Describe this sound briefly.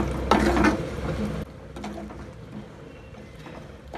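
Metal spoon stirring and scraping wet chopped spinach against the inside of a clay pot.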